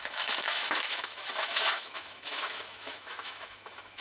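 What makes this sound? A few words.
plastic packaging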